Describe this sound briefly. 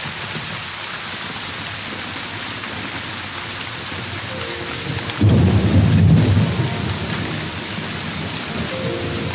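Steady rain falling.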